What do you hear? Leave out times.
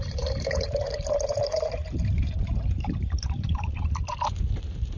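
Water poured from a plastic container into an old metal kettle.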